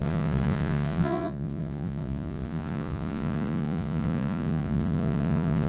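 A vehicle horn gives one short toot about a second in, over the steady hum and road noise of a coach driving on a wet road.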